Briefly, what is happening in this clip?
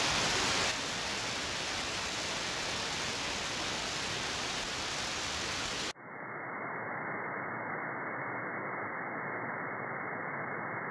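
Shortwave receiver static on the empty 11-meter CB band from an SDRplay RSP1A.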